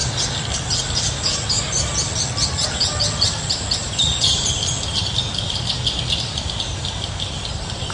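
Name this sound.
chirping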